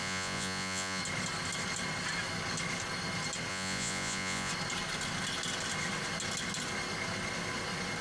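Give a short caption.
Steady machine hum with several fixed tones from kitchen equipment.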